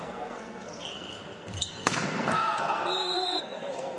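Volleyball rally in a reverberant sports hall: high squeaks of shoes on the court, a sharp hard hit on the ball about two seconds in that ends the point, then players' shouts.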